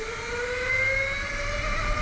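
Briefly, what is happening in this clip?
Indoor electric go-kart motor whining. Its pitch rises steadily as the kart accelerates along each straight and drops sharply when it slows for the corners, repeating several times.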